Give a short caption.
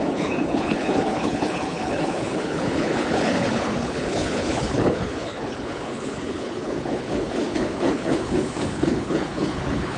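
Metra bi-level commuter cars rolling slowly past as the train brakes into the station.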